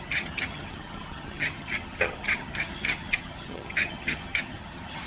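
Vegetable peeler scraping the skin off a raw potato in short quick strokes, in runs of several at about four strokes a second.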